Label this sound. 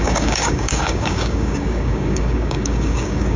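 plastic lid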